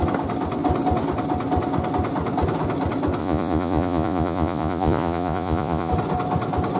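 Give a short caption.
Mobile rice-milling machine's engine idling steadily, with a fast, even chatter.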